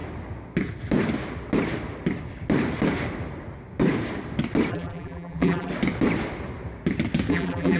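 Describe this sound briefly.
Fireworks display.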